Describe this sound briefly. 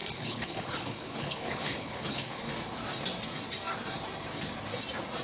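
Metal utensils clinking and scraping against cookware, many quick clinks over a steady background din, with voices in the background.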